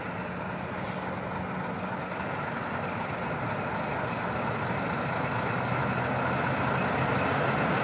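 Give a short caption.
Heavy diesel engine of a mobile crane running steadily.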